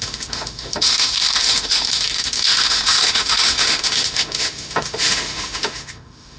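Wrapper of a trading-card pack being torn open and crinkled by hand: a dense run of crackling from about half a second in that fades away near the end.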